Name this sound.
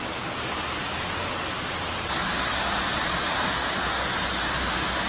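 noise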